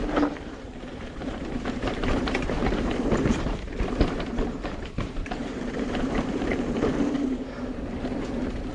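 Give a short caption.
Mountain bike riding over a bumpy dirt trail: tyre noise with a constant clatter of short knocks and rattles from the bike hitting bumps.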